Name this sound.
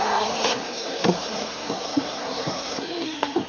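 vacuum cleaner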